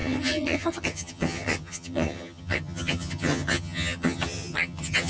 Soldiner Kiez, Wedding, Berlin, Deutschland - Wollankstraße 57A-D, Berlin - Beatbox battle by Toni and Roberto
Wollankstraße 57A-D, Berlin - Beatbox battle by Toni and Roberto.
In the course of recording I was interrupted by Roberto, Toni and Tyson, three yound teenagers from the neigbourhood. Two of them turned out to be astonishingly skilled beat box artists who immediately engaged in a 'beatbox battle'.
[I used the Hi-MD-recorder Sony MZ-NH900 with external microphone Beyerdynamic MCE 82]